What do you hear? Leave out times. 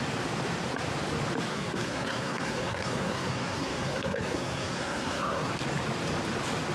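Light scattered clicks and taps of a salad being tossed in a clay dish with a wooden stick, over a faint steady hiss.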